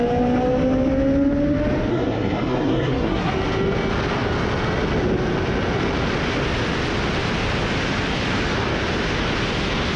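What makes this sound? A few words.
motorcycle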